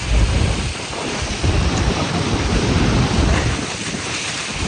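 Steady roar of rushing falling water with wind gusting on the microphone.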